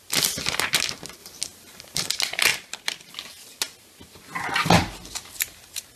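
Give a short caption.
Plastic packaging being handled and pulled off an Apple USB SuperDrive.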